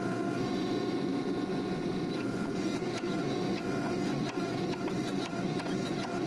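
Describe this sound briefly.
12-ton hydraulic forging press running, its pump giving a steady whine over a rushing noise while the fullering dies squeeze the hot steel, with scattered small knocks.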